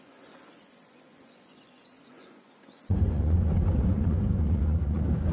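Small birds chirping, in quick high calls, over a quiet outdoor background. About three seconds in, it cuts abruptly to the steady low rumble of a vehicle driving.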